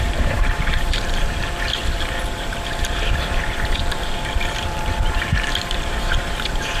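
Kayak paddle strokes through calm water: repeated splashes and drips as the blades dip and lift. Wind buffets the helmet camera's microphone with low thumps, and there is one sharp knock just after the start.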